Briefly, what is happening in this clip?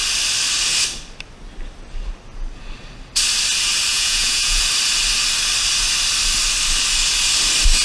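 Tuba TR300 HVLP gravity-feed paint spray gun spraying a pearl coat, its compressed air hissing steadily.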